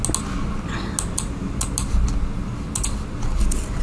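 Stylus tapping and clicking on a tablet screen while writing: about eight sharp, irregular clicks, some in quick pairs.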